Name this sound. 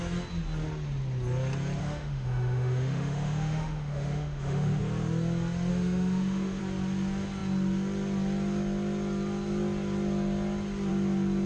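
car engine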